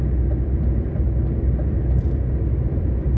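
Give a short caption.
Inside a lorry cab at cruising speed on a motorway: the diesel engine's steady low drone and the tyres' even road noise.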